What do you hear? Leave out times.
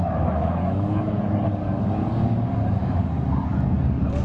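Cars drifting on tarmac: engines revving up and down in quick waves as the throttle is worked through the slides, with tyre squeal coming and going.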